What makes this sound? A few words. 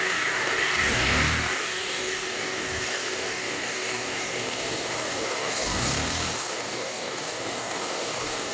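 vacuum engine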